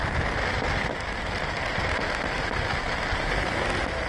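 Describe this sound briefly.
Fireworks crackling: a dense, steady crackle like rain.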